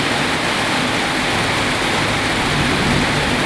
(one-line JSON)
{"title": "Calle 29 nro 16A-47 - LLUVIA Y TRUENOS MOCOA 05 ABRIL 2019", "date": "2019-04-05 22:10:00", "description": "Llueve en Mocoa. A dos años de la avalancha que, según cifras oficiales registró más de 350 muertos, y que según las comunidades podrían haber llegado a más de 1.000. Dos años en donde cada vez que llueve de esta manera, la gente no duerme, el trauma persiste. 45 días sin suministro de agua.", "latitude": "1.16", "longitude": "-76.65", "altitude": "652", "timezone": "America/Bogota"}